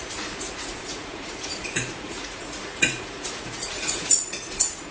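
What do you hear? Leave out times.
Eating at the table: forks clicking and scraping on plates, with chewing and mouth smacks, as short scattered sharp sounds over a faint steady hum.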